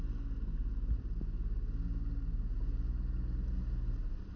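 Jet ski engine running at low, steady speed, heard from the rider's seat, with a single knock about a second in; the engine note eases slightly near the end.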